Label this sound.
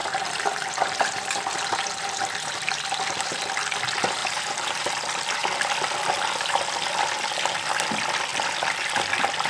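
frying oil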